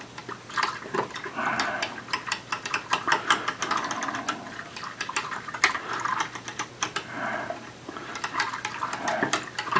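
A small whisk stirring au jus mix into water in a stainless saucepan, clicking and scraping rapidly and unevenly against the pot's sides and bottom.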